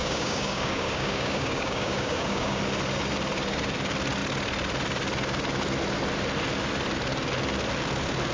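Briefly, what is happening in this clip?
Two helicopters running on the ground, a steady engine and rotor noise that holds at one pitch without winding up or down.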